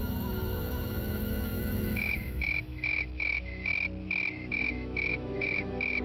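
Frog croaking in an even rhythm, about two and a half short calls a second, starting about two seconds in over a low steady drone and turning fainter near the end.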